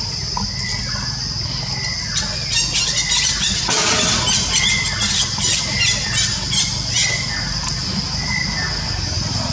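A run of shrill macaque squeals, several short calls a second, from about two seconds in to about seven and a half, loudest in one harsh screech about three and a half seconds in. Under it runs a steady high drone of forest insects.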